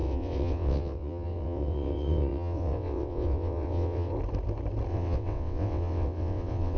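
Wind buffeting the microphone of a camera mounted on a racing bicycle riding in a tight pro peloton, mixed with tyre and road noise: a loud, steady low rumble.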